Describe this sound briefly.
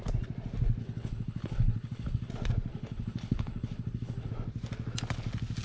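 Dirt bike engine idling with a fast, even putter.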